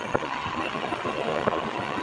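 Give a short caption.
A motorcycle in motion on a rough road: engine, wind and road noise.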